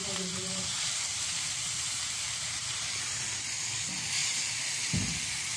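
Fish sizzling in hot oil in a frying pan on a stove, a steady hiss. There is one low, dull thump about four and a half seconds in.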